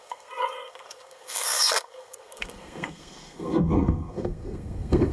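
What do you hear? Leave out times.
Handling noises.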